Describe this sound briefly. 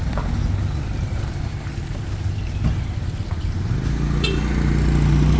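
Small box truck's engine running as it drives slowly out of the yard.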